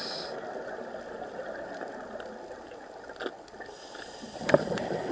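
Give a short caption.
Scuba regulator breathing underwater.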